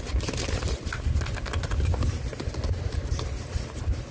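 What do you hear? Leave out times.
A folded paper envelope being handled and pried open.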